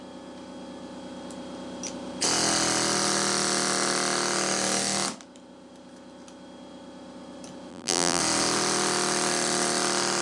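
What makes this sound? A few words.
air hammer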